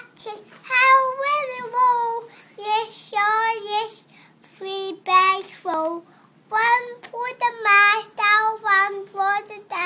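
A toddler singing a tune in a high child's voice, in short phrases of held notes with brief breaths between them.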